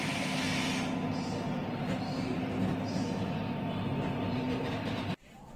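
Diesel generator set in a train's luggage, brake and generator car running with a steady mechanical drone and a steady hum. A high hiss over it stops about a second in, and the drone cuts off abruptly a little over five seconds in.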